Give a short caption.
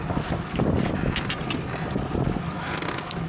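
Steady low hum of a small fishing boat's engine, with wind and water noise around the hull.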